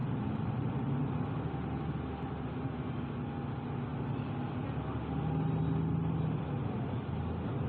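Diesel engine of a Mercedes-Benz Citaro bus heard from inside the cabin, with a steady low hum and rumble as the bus drives off and turns; the engine note shifts and gets louder about five seconds in.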